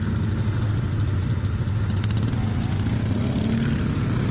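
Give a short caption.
Quad bike (ATV) engine being ridden off-road, its revs rising and falling again and again with throttle changes.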